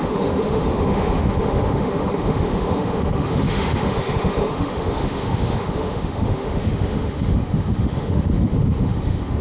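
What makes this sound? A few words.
helicopter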